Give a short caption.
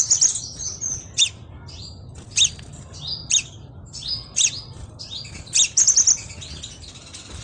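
Small songbirds calling.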